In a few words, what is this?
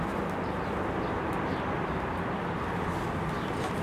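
outdoor ambience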